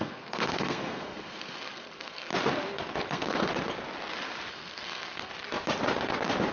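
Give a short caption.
Aerial fireworks display.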